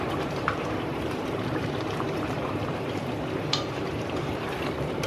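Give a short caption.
Chicken stew in onion-soup broth simmering in a stainless steel pot, a steady bubbling hiss.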